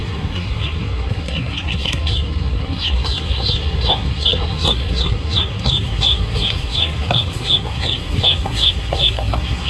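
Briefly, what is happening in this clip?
A group of ducklings peeping continuously: many short, high peeps overlapping in quick succession, over a steady low rumble.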